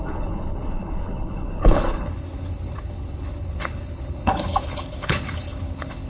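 A basketball thudding on an outdoor concrete court: one loud bounce about one and a half seconds in, then a few lighter knocks in the second half.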